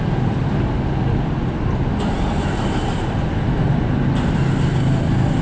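Steady low rumble of a moving vehicle, with a faint hiss coming in twice in the second half.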